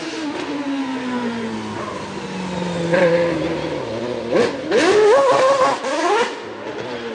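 Sauber C32's Ferrari 2.4-litre V8 Formula 1 engine, its pitch falling steadily over the first three seconds as the car slows for a corner. Then the revs climb steeply and waver high for about a second and a half, the loudest part, as the car accelerates away.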